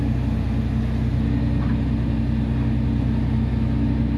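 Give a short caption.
Engine of heavy equipment running steadily at an unchanging speed.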